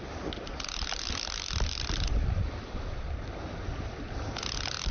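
Fly reel buzzing as a freshly hooked salmon pulls line off it, in two long runs: one about a second in and lasting about a second and a half, and another starting near the end.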